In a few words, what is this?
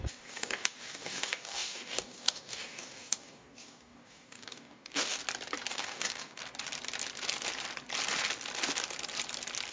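plastic bag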